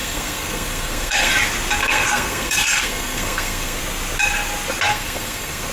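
A wok being scraped out into a bowl: a utensil scrapes and clinks against the wok about five times, each with a short metallic ring, as stir-fried broccoli and prawns are tipped out.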